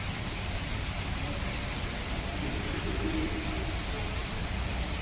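Steady background hiss of enclosure ambience, with no distinct chewing or crunching. A faint pitched sound, likely a distant voice, comes briefly near the middle.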